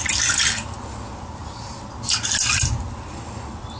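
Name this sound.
pouring liquid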